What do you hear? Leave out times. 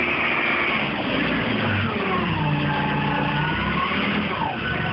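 Small tractor engine running under load as the front loader pushes manure and straw, its pitch slowly rising and falling.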